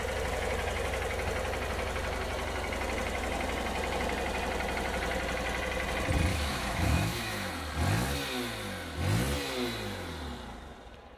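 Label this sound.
motorcycle engine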